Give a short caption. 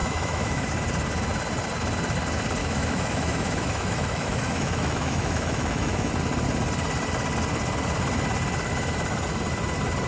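Military helicopter in flight heard from inside the cabin: a loud, steady drone of rotor and engines with a constant high whine over it.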